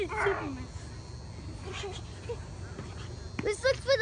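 Short, high-pitched vocal yelps: one falling in pitch at the start, then a burst of several more starting near the end, with little between.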